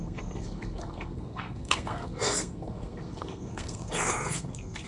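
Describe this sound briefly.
Close-miked eating sounds: a person chewing and biting food with wet mouth clicks and small crunches, with a few louder, longer bursts.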